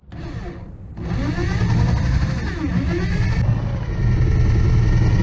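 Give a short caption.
Corded electric drill in a drill guide boring through a wooden masthead for a stainless steel bolt, after a couple of clicks. The motor pitch sags and recovers as the bit loads up.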